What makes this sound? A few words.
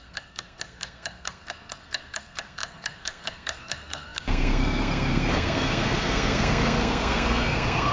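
clock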